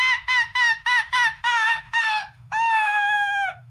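Arctic fox calling with its mouth wide open: a rapid string of short, high, cackling yelps, about four a second. After a brief break about two and a half seconds in, it gives one longer held call.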